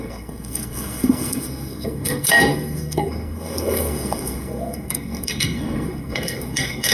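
One sharp metallic clink about two seconds in, then a few lighter clicks near the end: steel brake parts and tools being handled at a rear disc brake caliper bracket.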